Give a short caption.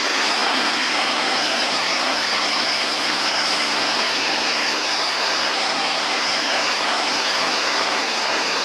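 Small waterfall: shallow creek water rushing steadily down a sloping rock cascade, white water running right under the microphone.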